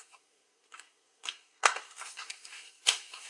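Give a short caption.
Irregular clicks, taps and knocks of a partly disassembled laptop's plastic casing being handled and moved about on a desk.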